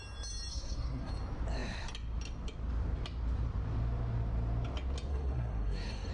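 Wrench work loosening a nut on a motorcycle's rear wheel to slacken it for a chain adjustment: a brief high metallic squeal near the start, then several sharp metal clinks, over a steady low rumble.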